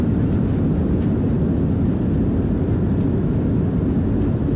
Sound effects > Vehicles
Commercial Jet Landing - Interior
Interior sound of a Southwest Airlines Boeing 737 commercial jet landing in Tulsa, OK.